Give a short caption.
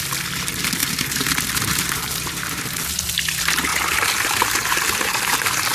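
A stream of running water pouring through a fine mesh strainer of soaked melon seeds and splashing into an overflowing bowl and onto concrete, as the seeds are rinsed.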